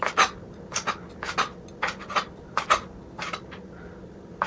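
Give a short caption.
Chef's knife chopping blanched squid on a plastic cutting board.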